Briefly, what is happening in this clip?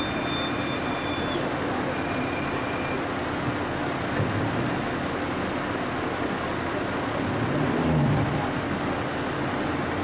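Steady running of a fire engine's motor at the scene, a constant low hum under a broad, even hiss.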